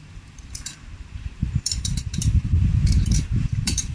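Metal rods and wire parts of a folding fishing rod stand clicking and clinking as they are handled and fitted together. A low rumble sits under the clicks from about one and a half seconds in, and is the loudest sound there.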